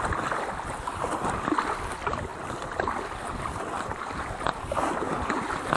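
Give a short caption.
Paddle strokes splashing water over and over as an inflatable kayak is paddled at full effort, the splashing surging and easing with each stroke.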